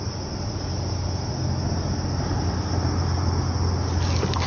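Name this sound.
fish splash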